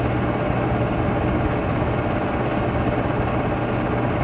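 Steady whir of a running 8 mm film projector with a constant low hum, picked up by a cassette tape recorder in the room.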